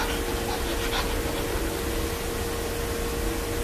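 Low background hiss from the recording with a faint steady hum, and soft breathing close to the microphone in the first second or so.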